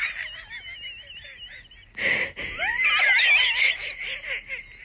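A person's high-pitched, wheezing laughter in wavering squeals, with a sharp intake of breath about two seconds in.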